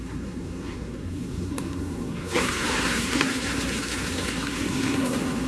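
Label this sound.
water pouring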